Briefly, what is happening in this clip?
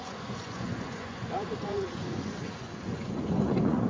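Wind buffeting the microphone, with indistinct voices talking in the background.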